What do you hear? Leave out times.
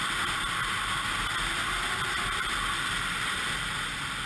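2002 Yamaha SX Viper 700 snowmobile's three-cylinder two-stroke engine running at trail speed.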